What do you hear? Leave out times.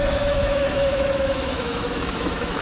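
Sur-Ron electric dirt bike being ridden off-road: a whine from the electric motor and drivetrain that wavers up and down in pitch with speed, over a steady low rumble.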